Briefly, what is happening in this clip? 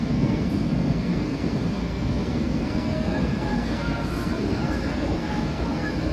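Interior of a Korail Line 3 subway car, a new Woojin-built IGBT-inverter electric train, running at speed: a steady, loud rumble of wheels on rail and running gear.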